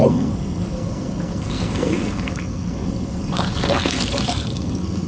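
Water splashing as hands scoop water out of a small inflatable paddling pool and dash it over the face, strongest around four seconds in. A short, sharp sound just after the start is the loudest moment.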